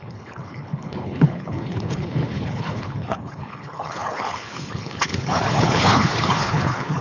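Sea water splashing against the side of a small outrigger boat as a hooked mahi-mahi is hauled up alongside by handline, with wind on the microphone. The splashing grows heavier in the second half, and there is a loud thump shortly before the end.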